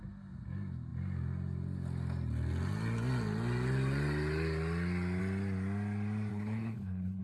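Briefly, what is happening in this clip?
Mitsubishi Pajero's 3.0 V6 engine revving hard off-road.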